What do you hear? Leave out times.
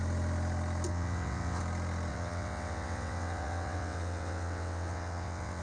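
John Deere 1445 mower's Yanmar three-cylinder diesel engine running steadily, a constant low hum with no change in speed.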